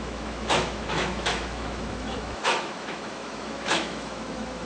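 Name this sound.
knocking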